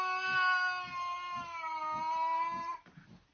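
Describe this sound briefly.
A cat yowling in two long, drawn-out calls at a nearly steady pitch, with a short pause between them.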